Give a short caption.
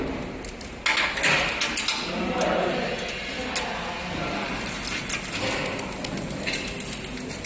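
Light metallic clicks and taps as screws and a bracket are fitted by hand to a stainless-steel conveyor frame.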